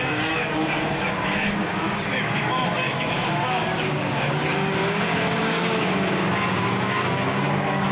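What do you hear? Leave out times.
Several hot rod race cars' engines running hard around a shale oval, their pitch rising and falling as they lap.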